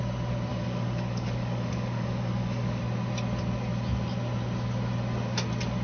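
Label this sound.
electric fan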